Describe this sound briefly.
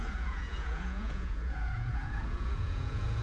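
Toyota JZX100's straight-six engine revving up and falling back several times, heard inside the cabin while the tyres squeal through drifts, the squeal wavering in pitch.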